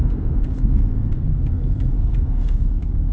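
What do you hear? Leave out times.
Car driving on city streets: a steady low rumble of road and engine noise.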